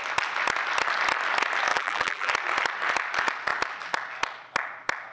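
Audience applauding loudly with many hands clapping, dying away near the end into a few last separate claps.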